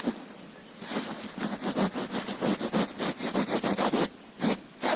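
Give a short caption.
A fabric toy mouse and its feathery tail brushing and scraping right against the microphone: quick, irregular scratchy rustling with a few short breaks.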